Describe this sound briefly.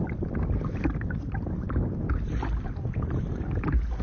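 Wind buffeting the microphone close to the water, with choppy sea sloshing and splashing against the plastic hull of a sit-on-top kayak. The water noise is continuous, broken by frequent short, irregular splashes.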